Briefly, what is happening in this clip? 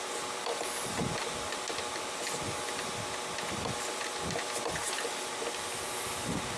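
Scattered light clicks and taps of a metal socket, extension and swivel being worked down a spark plug hole to get at a spark plug socket stuck in it.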